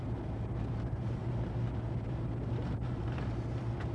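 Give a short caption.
Steady low engine drone and running noise heard from inside a moving vehicle's cabin, with some wind noise on the microphone.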